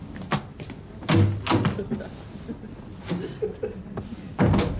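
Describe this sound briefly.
Footsteps on a wooden floor and a room door being handled: a string of knocks and thumps.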